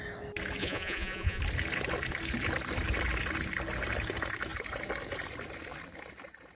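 Water running from a stone fountain's spout and splashing into its trough, a steady trickle that starts about half a second in and fades out near the end.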